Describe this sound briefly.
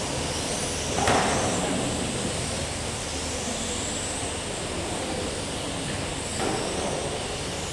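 High-pitched whine of 1/12-scale electric RC pan cars, rising and falling in pitch as they accelerate and brake around the track in a large sports hall.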